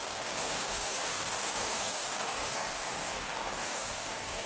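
Water spraying and splattering steadily onto the wet floor of a concrete fish-tank basin as it is being cleaned.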